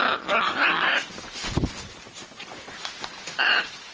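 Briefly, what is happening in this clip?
Scarlet macaw making harsh, raspy calls in short bouts while playing on its back.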